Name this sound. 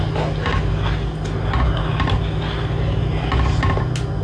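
ladle stirring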